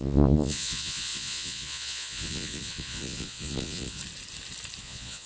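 Yellow spice paste sizzling in hot oil in a metal wok: a steady frying hiss that starts suddenly about half a second in. Just before it there are a few low thuds, and soft knocks follow as the paste is spooned in.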